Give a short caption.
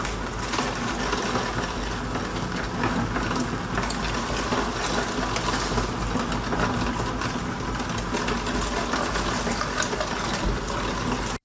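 Electric meat mincer running while grinding whole raw chicken necks: a steady motor hum under continuous crunching and crackling as the bones are crushed through the auger and plate.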